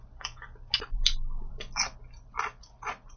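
Close-miked chewing of crisp-coated fried chicken: a quick run of sharp, crackly crunches and mouth smacks, with one louder low thump about half a second in.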